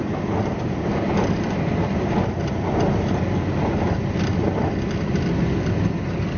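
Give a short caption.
Cockpit of a Cessna T210 Turbo Centurion II landing: the turbocharged six-cylinder engine drones steadily at low power.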